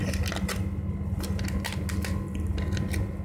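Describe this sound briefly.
Thin plastic crinkling and crackling as the peel-off seal of a Kinder Joy toy capsule is pulled back and the plastic-wrapped toy inside is handled.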